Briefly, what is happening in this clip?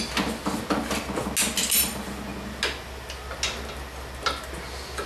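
Metal clanks and clicks of locking C-clamps being set down and snapped shut on a homemade sheet-metal bead-forming jig on a steel workbench. They come as scattered knocks.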